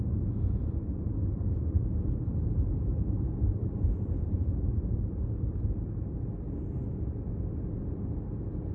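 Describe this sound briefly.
Steady low rumble of a car's engine and tyres heard from inside the cabin while it drives along at road speed.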